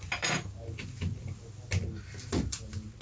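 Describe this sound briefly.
Irregular small plastic-and-metal clicks and knocks as an iPhone 6 display assembly is folded down and pressed into the phone's housing and the phone is handled.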